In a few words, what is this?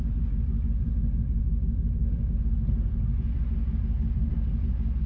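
engine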